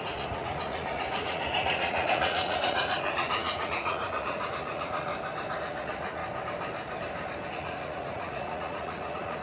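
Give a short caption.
O-gauge model train running on three-rail track, a steady whir and rumble of wheels and motors with a light rhythmic clatter.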